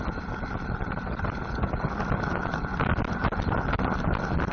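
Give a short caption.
Steady wind buffeting the microphone of a cheap bullet action camera mounted on a moving road bicycle, mixed with low road rumble.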